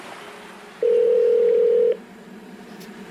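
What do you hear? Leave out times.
Telephone call-progress tones.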